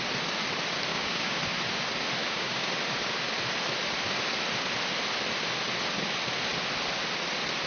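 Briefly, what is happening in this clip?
Rain falling steadily on a wet paved road, leaves and trees: an even, dense hiss.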